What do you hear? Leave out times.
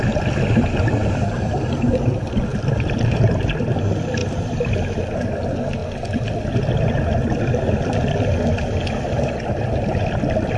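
Muffled underwater bubbling and gurgling of scuba divers' exhaled air, heard through a GoPro's waterproof housing; the noise is continuous, strongest in the low range.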